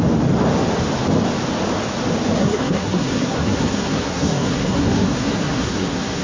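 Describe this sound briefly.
Heavy rain falling steadily.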